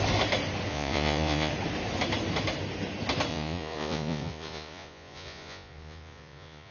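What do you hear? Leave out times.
Nanpu limited express, a diesel train in yellow Anpanman livery, passing close at speed. The sound builds.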